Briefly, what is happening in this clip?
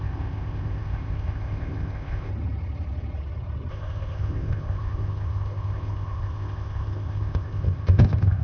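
Handling and rustling noise as a hand works along a pickup's rear bench seat and its fold-down release, over a steady low hum.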